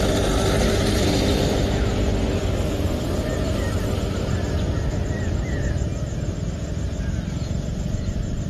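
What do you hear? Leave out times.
Open-air evening ambience.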